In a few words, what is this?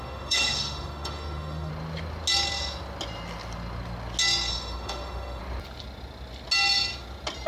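crossing bell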